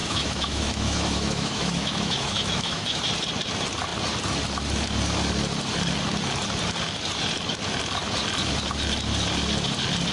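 Heavy rain falling on a tin roof: a dense, steady patter, with low rumbles of distant thunder swelling and fading a few times.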